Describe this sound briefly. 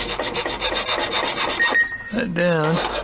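Flat hand file rasping back and forth across the aluminium crankcase half of a two-stroke dirt bike, knocking down a high spot left by a weld repair. Steady filing strokes, broken by about six short pauses.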